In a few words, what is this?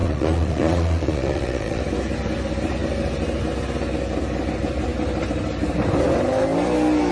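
motorcycle engine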